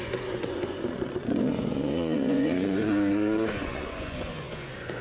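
Dirt bike engine under throttle while riding, its pitch rising and falling. It gets louder about one and a half seconds in for about two seconds, then drops back as the throttle is eased off.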